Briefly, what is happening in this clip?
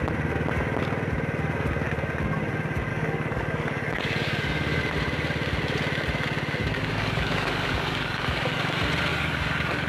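Motorcycle engine running at a steady pace while riding over a rough gravel dirt track, with a few small knocks from the bumpy ground.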